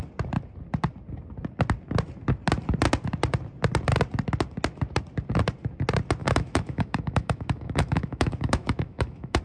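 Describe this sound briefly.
Fireworks display in full barrage.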